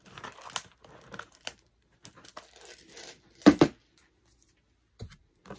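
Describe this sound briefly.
A small clear plastic box and leather-fringed pouch pieces being handled on a table.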